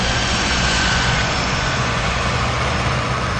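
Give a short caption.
Pratt & Whitney PT6A turboprop engine of an Air Tractor AT-402 crop duster running steadily on the ground, with an even low hum from engine and propeller.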